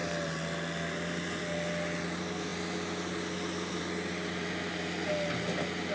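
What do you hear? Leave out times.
A CAT 420E backhoe loader's diesel engine runs steadily.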